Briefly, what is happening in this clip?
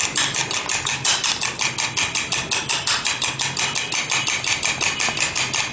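A fork beating a raw egg in a bowl for an egg wash.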